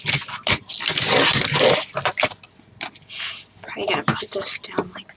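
A sliding paper trimmer cutting scrapbook paper. The blade carriage is pushed along its rail about half a second in, with a long hiss of paper being sliced. Clicks from the trimmer and rustling of the cut paper being handled follow.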